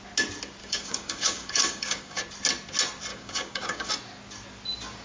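Light, irregular metallic clicks and taps as a small fitting is unscrewed by hand from the brass base plate of a clock frame and loose clock parts are handled, about a dozen clicks at uneven spacing.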